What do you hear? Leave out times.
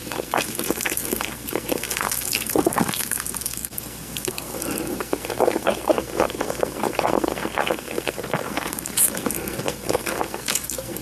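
Close-miked mouth sounds of spaghetti in tomato cream sauce being sucked in and chewed: many short wet clicks and smacks coming in clusters.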